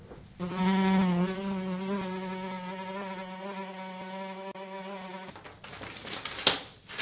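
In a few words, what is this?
fly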